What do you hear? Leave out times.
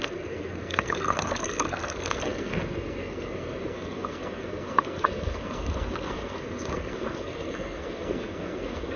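Flowing stream water.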